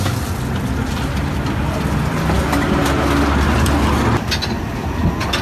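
Street ambience with a motor vehicle engine running steadily; the engine sound drops away suddenly about four seconds in, followed by a few light clicks.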